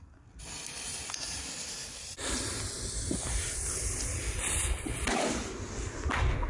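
Funke Drachenflug daytime firework burning after ignition: a steady hiss broken by sharp cracks as it fires its shots, the loudest about five seconds in and another a second later. Wind rumbles on the microphone near the end.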